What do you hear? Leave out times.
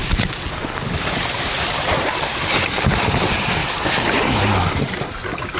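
Water sloshing and splashing against the side of an inflatable boat, with a dense rushing noise and a few scattered knocks.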